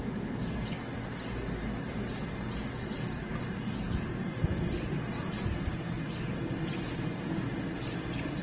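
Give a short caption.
Steady high-pitched drone of an insect chorus.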